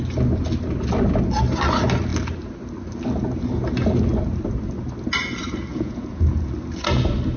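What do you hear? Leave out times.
A pan of pepper-and-onion sauce simmering and sizzling as fried fish are laid in.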